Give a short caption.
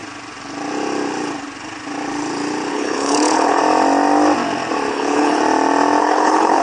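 Keeway Superlight motorcycle engine pulling away and accelerating.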